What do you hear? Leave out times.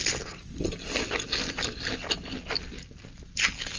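Close-miked chewing of spicy seblak with snow fungus: an irregular run of wet, crackly clicks and crunches from the mouth.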